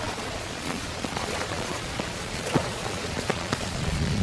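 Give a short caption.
Steady rain falling on floodwater and foliage.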